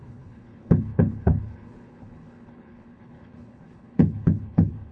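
Knuckles knocking on a panelled door: three quick raps about a second in, then three more near the end.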